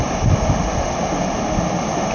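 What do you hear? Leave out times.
Fountain jets splashing down into a pond: a steady rushing hiss of falling water.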